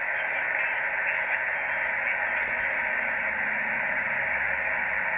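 Steady receiver hiss from an HF amateur radio transceiver's speaker, with the band noise heard through the radio's narrow audio passband and no station transmitting on the frequency.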